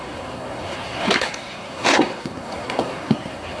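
Two sharp clacks about a second apart, the second a little longer and noisier, followed by a few faint ticks.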